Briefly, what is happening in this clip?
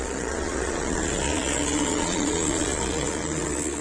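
Vehicle passing on a wet road.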